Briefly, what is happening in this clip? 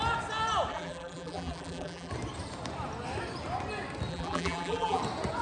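A basketball being dribbled and bouncing on a hardwood-style court, with sneaker footsteps and the shouts and chatter of players and spectators echoing through a large hall.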